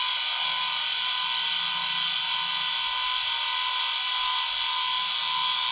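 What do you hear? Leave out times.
Laptop running: a steady fan whir with a thin whine.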